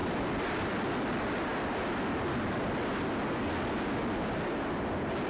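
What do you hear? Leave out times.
Massed artillery barrage: hundreds of guns firing at once, their shots blending into one dense, unbroken rumble at steady loudness.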